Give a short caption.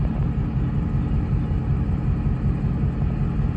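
Diesel locomotive idling, a steady low rumble.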